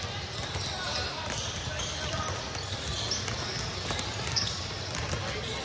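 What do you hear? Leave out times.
Basketball being dribbled on a sport-tile court during a game in a large hall.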